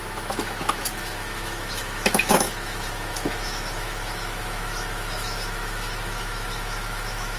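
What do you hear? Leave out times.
A few sharp knocks and clanks from tools and pipes under a kitchen sink. They sit over a steady low hum that grows slowly louder.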